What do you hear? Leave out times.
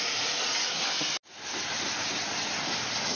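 High-pressure washer jet spraying water onto a car's body and windows: a steady, loud hiss.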